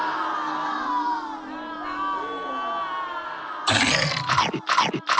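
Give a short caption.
A group of children's voices calling out together, many overlapping voices rising and falling in pitch.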